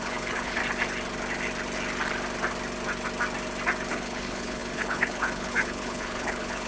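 Mallard ducks quacking in short, scattered calls over a steady low mechanical hum.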